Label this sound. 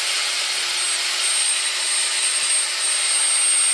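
electric drill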